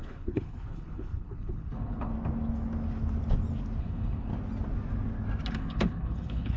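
Car engine idling, a steady low hum that comes in about one and a half seconds in, with a few light clicks and knocks.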